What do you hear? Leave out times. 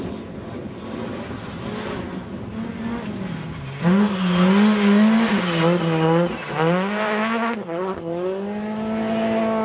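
Rally car engines on a gravel special stage, held at high revs and rising and falling in pitch through gear changes as the cars come through.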